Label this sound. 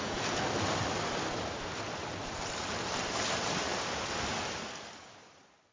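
ocean waves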